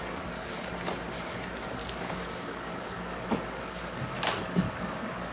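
Handling noise: scattered light clicks and knocks, about seven in all, the clearest about four seconds in, over a steady low hum.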